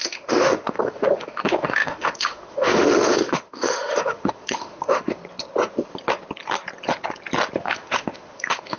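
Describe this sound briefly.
Crunching and chewing of crispy fried food close to a clip-on microphone: a dense run of short crisp crunches.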